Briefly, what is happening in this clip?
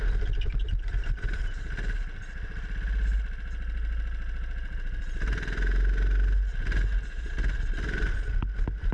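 Go-kart engine running hard under way, heard from on board the kart.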